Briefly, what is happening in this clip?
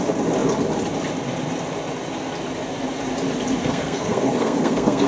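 Bosch Classixx dishwasher running a wash programme: water spraying and sloshing inside the tub.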